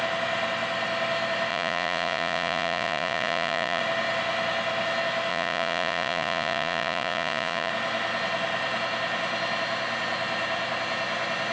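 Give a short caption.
John Deere 9470R articulated tractor's six-cylinder diesel engine running steadily at close range, with a constant high whine over the engine note.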